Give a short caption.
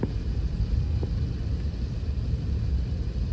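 Steady low rumble inside an Airbus A380's cabin at a window seat over the wing, from the engines and airflow as the airliner descends on approach.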